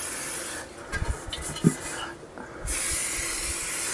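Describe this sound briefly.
Aerosol cooking spray hissing in two long bursts as it coats a cake pan, with a few light knocks between the bursts.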